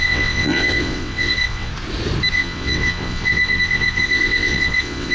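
Handheld metal-detecting pinpointer beeping a single high tone in quick pulses, cutting out and starting again, as it senses a metal target in the freshly dug hole. A soft knock comes about half a second in.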